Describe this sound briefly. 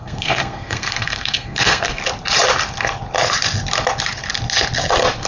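The wrapper of a hockey card pack being torn open and crinkled by hand, in a dense run of crackling bursts after a couple of light taps.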